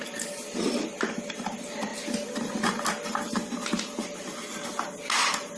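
Plastic housing of a hot air gun being handled and fitted back together: light plastic clicks and taps, with one louder knock a little past five seconds in.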